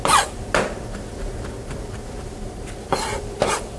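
Chef's knife chopping herbs on a white cutting board: three sharp knocks in the first second, a pause, then a few more knocks from about three seconds in.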